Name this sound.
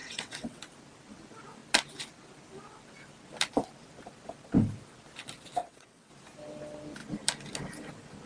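handling noise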